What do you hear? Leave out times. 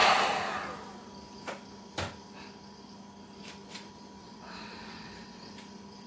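Handheld electric heat gun blowing steadily.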